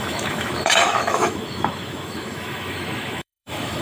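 A steel lid clinks against the rim of the kadai about a second in, followed by a couple of lighter taps, over the steady low hiss of the curry simmering. The sound cuts out briefly near the end.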